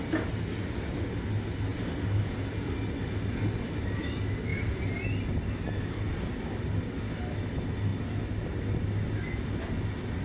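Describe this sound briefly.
Freight train of hopper wagons rolling past, a steady rumble of wheels on rail with a few faint wheel squeals now and then.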